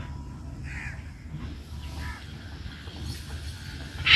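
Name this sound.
parakeet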